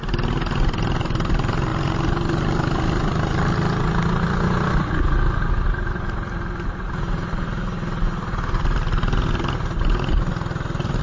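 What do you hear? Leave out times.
Go-kart engine at racing speed, heard from on board with wind and road noise. Its pitch rises as the kart accelerates and drops sharply when it lifts for corners.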